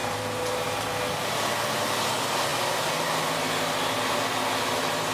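Yacht's diesel engine running steadily to charge the lithium batteries through its two alternators, heard inside the cabin as a constant drone.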